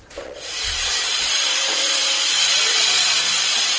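A power tool working wood: a steady rasping hiss that starts a moment in and holds without a break.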